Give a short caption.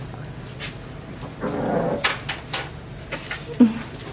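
Boxer puppies at play tugging rope toys.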